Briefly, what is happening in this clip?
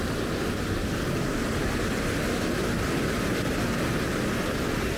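Steady low rushing noise, even throughout, with no speech.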